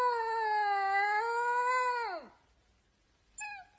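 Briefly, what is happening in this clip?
Husky puppy howling.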